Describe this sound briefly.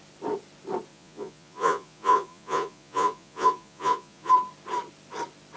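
A man doing segmented mouth breathing.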